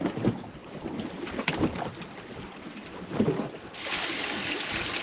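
A few knocks and clatters of gear being handled on a fishing boat, then, about four seconds in, a rushing splash of water for a couple of seconds as a small catfish is put into a bucket of water that keeps the catch alive.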